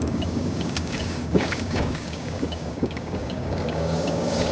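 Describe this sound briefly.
Car engine and tyre noise heard from inside the cabin while driving, a steady hum with scattered small clicks and knocks.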